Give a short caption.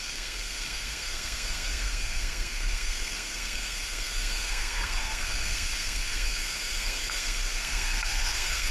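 Waterfall pouring with a steady rushing hiss, with low buffeting rumble on the microphone and a few faint clicks.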